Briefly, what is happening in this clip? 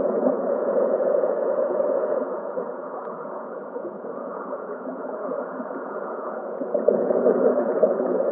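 Muffled underwater ambience.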